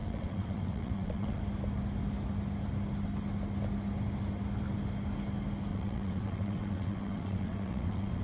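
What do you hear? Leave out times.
A steady low mechanical hum with a rumble beneath it, and a few faint clicks here and there.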